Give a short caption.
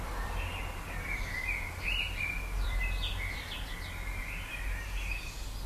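Dawn chorus of songbirds: several birds singing short, varied, overlapping phrases throughout, over a steady low rumble.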